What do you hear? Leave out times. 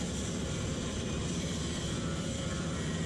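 Craftsman wood lathe running steadily, spinning a wooden handle blank while it is worked by hand, with a hiss from the wood being shaped or sanded.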